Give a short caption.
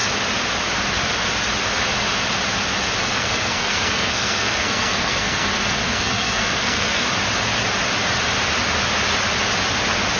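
Heavy rain falling steadily, a dense even hiss, with a few sharp ticks here and there.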